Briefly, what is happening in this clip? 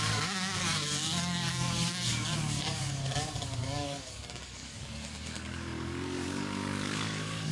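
Small pit bike engines revving up and down as they lap a dirt track, the pitch rising and falling with each throttle change.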